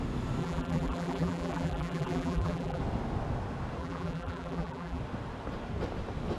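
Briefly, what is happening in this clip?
Wind buffeting the microphone of an action camera moving along a road: a loud, steady rumbling rush.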